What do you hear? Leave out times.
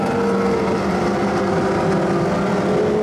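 Several sprint cars running laps on a dirt oval, their engines layered over each other at high revs.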